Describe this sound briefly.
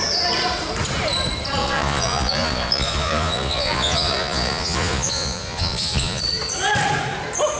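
Basketball being bounced on a hard gym floor, the thuds echoing in a large hall over indistinct voices.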